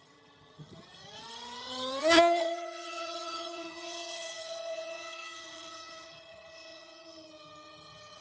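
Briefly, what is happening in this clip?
Grayson Super Megajet v2 electric motor spinning a 6x4 propeller in an RC foam Eurofighter: a high steady whine with many overtones that cuts out, falls in pitch and winds back up several times as the throttle changes.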